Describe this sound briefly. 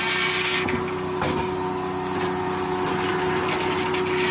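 Antique circular sawmill ripping a pine 2x12.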